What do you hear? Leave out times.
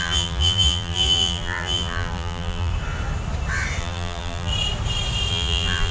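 Birds calling.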